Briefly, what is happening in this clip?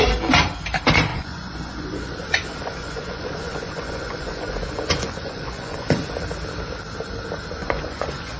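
Lentil soup simmering in a stainless steel pot while a spoon stirs it and knocks sharply against the pot.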